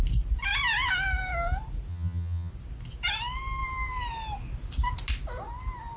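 Orange-and-white house cat meowing: two short chirps, then a long wavering meow, a meow that rises and falls, and a short one near the end. A couple of low thumps come about half a second in, and a sharp click just before the last meow.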